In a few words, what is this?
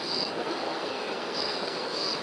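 insect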